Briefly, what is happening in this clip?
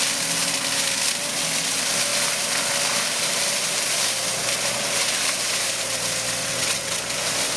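ASV RC100 Posi-Track compact track loader's diesel engine running hard under load while its front mulching head shreds dense overgrowth. A steady, slightly wavering whine sits over the engine note.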